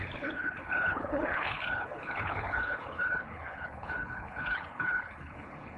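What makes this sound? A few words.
beeping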